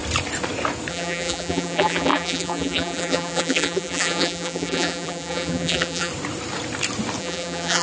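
A child chewing cheese-flavoured snack sticks with her mouth, faint irregular crunches and small crackling clicks.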